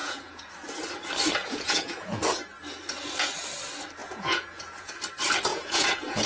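Irregular scraping and rubbing of a ribbed flexible drain cable or hose against a porcelain toilet bowl as it is worked by hand, with a few sharper knocks, the loudest near the end.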